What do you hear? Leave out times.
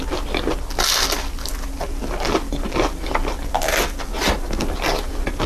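Close-miked eating: biting into and chewing a crispy croffle topped with whipped cream and fresh strawberries, with repeated short crunches.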